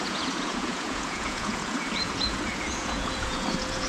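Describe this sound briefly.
Stream water flowing steadily, with a few short, high bird chirps over it.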